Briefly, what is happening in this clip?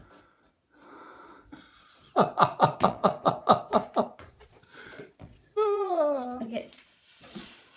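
A person laughing in a quick run of about ten pulses.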